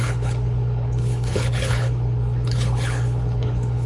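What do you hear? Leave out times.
Chef's knife sawing back and forth through raw pork on a bamboo cutting board.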